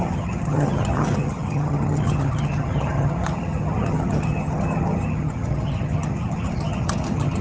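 Several guinea pigs munching grass and leafy greens: a busy, continuous run of quick crunching and tearing chews.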